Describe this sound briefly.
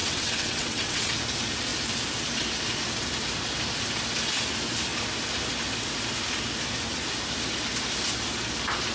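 Vegetables sizzling faintly in a pan on the stove, a steady hiss, with a few light taps and rustles as handfuls of kale are dropped in.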